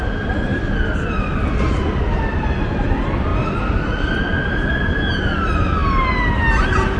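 An emergency vehicle's siren wailing, its pitch rising and falling slowly twice over a steady low background rumble.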